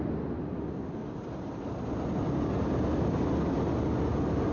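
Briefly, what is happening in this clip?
Airbus A320 cabin noise in flight: a steady low rush of airflow and engines.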